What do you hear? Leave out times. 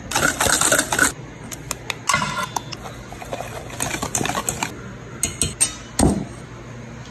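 Kitchen utensils knocking, clinking and scraping in a stainless steel mixing bowl as banana batter is mashed and mixed.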